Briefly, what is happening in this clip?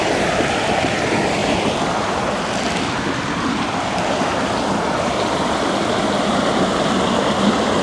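Steady rush of water pouring through a canal lock's overflow.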